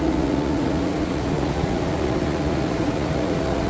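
Steady hum of ventilation machinery: a few constant tones over an even hiss, unchanging throughout.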